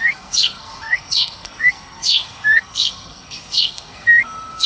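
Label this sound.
house sparrow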